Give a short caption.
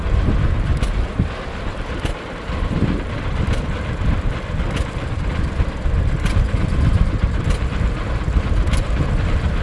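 John Deere 3 HP hit-and-miss engine running and driving a chain-driven paddle elevator.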